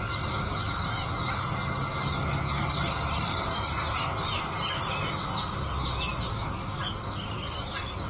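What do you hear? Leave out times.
Small songbirds at a garden feeder chirping and twittering together, a dense chorus that swells and fades in waves.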